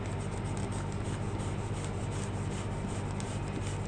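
Tips of pointed scissors scraping and gouging along the grain of a thin balsa wood gate to rough it up: faint, quick, repeated scratching.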